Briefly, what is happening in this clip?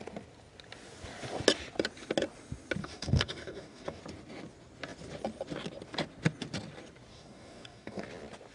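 Irregular plastic clicks, knocks and scraping as a car's cabin air filter is pried and worked out of its plastic housing under the dashboard by hand.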